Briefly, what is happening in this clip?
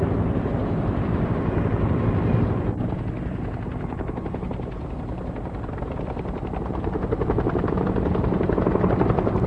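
Several Bell UH-1 Huey helicopters running close by, a steady churn of rotors and turbines.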